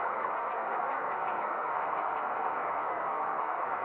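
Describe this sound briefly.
Steady, even hiss of a Boeing 737-800 flight deck in flight.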